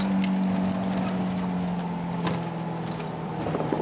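1973 Volkswagen Bus's air-cooled flat-four engine pulling hard in first gear, heard from inside the cab, its note sagging slightly. The body rattles and knocks over rough dirt, with a flurry of knocks near the end.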